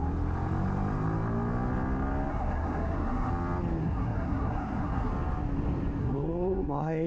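Sport motorcycle engine accelerating through the gears: the revs climb for about four seconds, drop at a gear change, then climb again and settle, over a low wind rumble. A man's voice starts near the end.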